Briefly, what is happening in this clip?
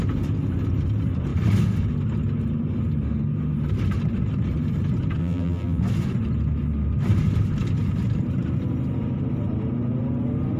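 Hydraulic excavator's diesel engine running under load while the boom and bucket dig, heard from inside the cab, with several short knocks as the bucket works the soil.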